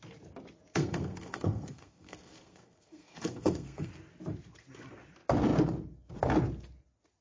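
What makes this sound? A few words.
car loading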